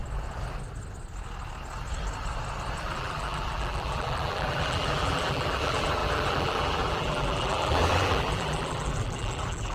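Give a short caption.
A 2005 International 4300 medium-duty truck's diesel engine idling steadily.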